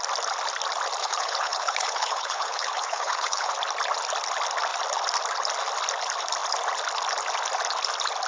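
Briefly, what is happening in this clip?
Water from a Sunnydaze Classic Tulip three-tiered outdoor fountain, spilling over the edges of its tiers and splashing into the basins below. The trickling and splashing is steady and unchanging.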